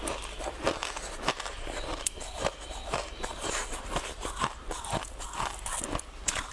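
Close-miked biting and chewing of an ice cake: a dense, continuous run of small crisp crunches and crackles.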